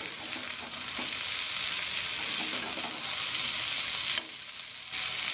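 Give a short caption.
Rings of bitter gourd, onion and green chillies frying in mustard oil in an uncovered kadai over medium heat with a steady sizzle, not yet crisp.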